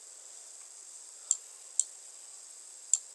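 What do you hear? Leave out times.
Computer mouse clicking.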